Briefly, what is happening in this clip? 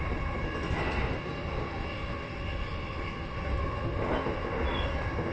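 Electric commuter train running on the Negishi Line, heard from the driver's cab.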